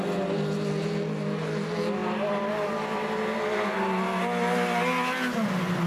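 Several race car engines running hard together at high revs, their pitch rising and falling as the cars accelerate and lift off around an ice track; one engine note drops away sharply near the end.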